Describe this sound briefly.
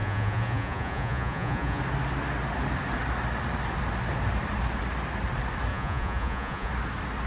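Steady outdoor background: an even low rumble with a faint, steady high hum above it.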